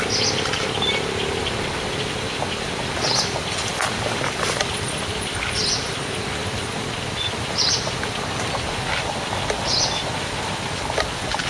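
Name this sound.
animal call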